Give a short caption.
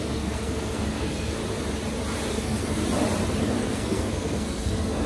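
Pressure washer jet spraying water onto a foam-covered car: a steady hiss of spray with a steady hum underneath.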